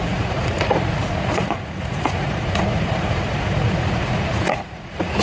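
Handling noise from wrapping a paper flower's stem in green floral tape: a few light clicks and taps from the tape roll and stem, the loudest about four and a half seconds in.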